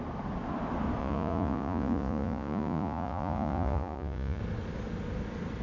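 Steady low rumble and noise of a motor vehicle or road traffic, easing a little about three and a half seconds in.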